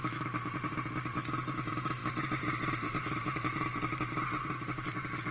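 Two-stroke mountain snowmobile engine idling steadily, with an even, fast pulse and no change in revs.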